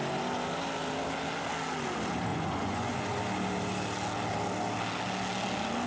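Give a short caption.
Dubbed-in sound of a full-size mega mud truck's engine, revving up and down again and again under load.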